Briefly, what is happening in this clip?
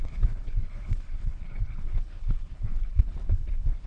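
Mountain bike rolling down a rough dirt trail: a continual run of irregular low thumps and rumble from the tyres and frame taking bumps, with light rattling clicks.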